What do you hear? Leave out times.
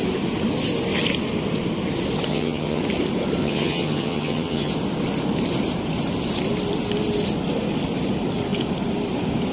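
Steady rush of water flowing through a weir's sluice gate, with scattered light clicks.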